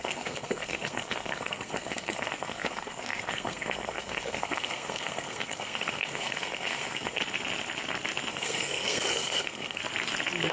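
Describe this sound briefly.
A wide shallow pan of malatang broth bubbling on the heat, a steady fine crackle of bubbles.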